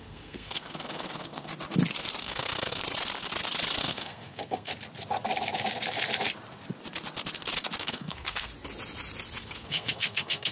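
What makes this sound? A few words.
brush scrubbing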